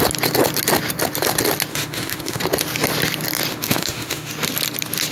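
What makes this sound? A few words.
gum wrapper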